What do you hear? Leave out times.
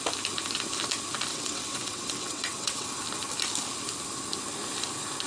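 Blowtorch flame hissing steadily against an egg.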